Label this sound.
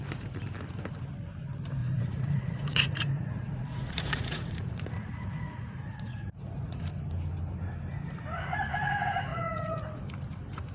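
rooster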